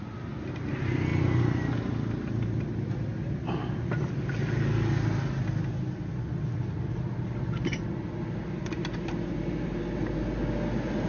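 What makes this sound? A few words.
motor traffic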